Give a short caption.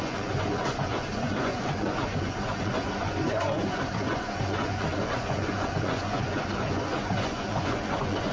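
Hoover Zodiac 12 front-loading washing machine running mid-cycle.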